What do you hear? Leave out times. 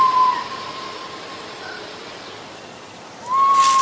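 Woodland nature-sound bed.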